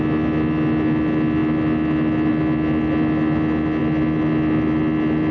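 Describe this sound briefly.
Airbus A320's engines and airflow heard inside the cabin over the wing while the airliner climbs after takeoff. A loud, steady drone with a strong low hum and fixed higher tones that do not change.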